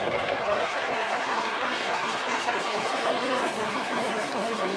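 Jet noise from a low-flying KAI T-50i Golden Eagle's single F404 turbofan: a loud, steady rushing sound as the jet flies past.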